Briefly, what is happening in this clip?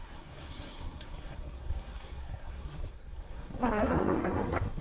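Bicycle jolting over a rough, broken tarmac path: constant rattling and knocking from the bike and its mounted camera, with wind rumble on the microphone. A single sharp knock.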